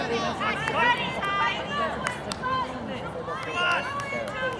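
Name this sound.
shouting voices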